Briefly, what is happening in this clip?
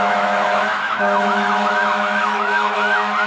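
Fire engine siren winding up.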